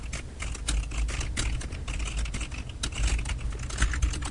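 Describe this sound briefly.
Computer keyboard being typed on.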